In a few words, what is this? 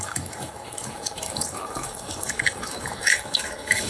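water splashing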